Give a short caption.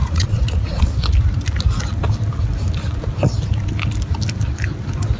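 Schnauzers chewing and crunching live black soldier fly larvae picked off the pavement: a run of irregular small crunches and bites.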